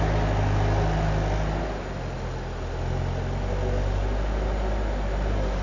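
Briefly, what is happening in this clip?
A motor vehicle engine running steadily, its speed shifting a couple of times.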